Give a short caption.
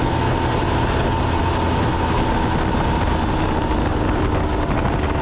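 Snowmobile engine running under way across snow, heard from the rider's seat.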